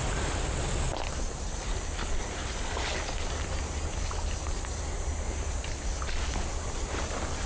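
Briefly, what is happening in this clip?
Steady high-pitched insect drone, with scattered clicks and rustles of footsteps and brush.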